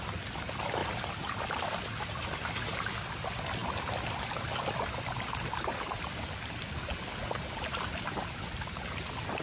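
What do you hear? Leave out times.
A crowd of catfish thrashing and gulping at the water's surface: continuous wet splashing with many small sharp splashes and slaps.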